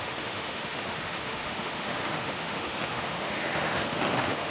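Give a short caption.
Fire burning on leather shoes.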